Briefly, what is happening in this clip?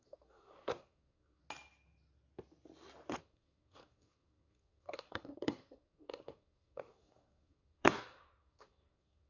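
Ice hockey stick snapping pucks off a homemade plastic shooting pad, shot after shot.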